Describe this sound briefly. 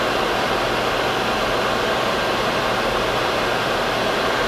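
Tschudin HTG 310 cylindrical grinder running with a steady, even hiss and a faint low hum, with no distinct strokes or changes.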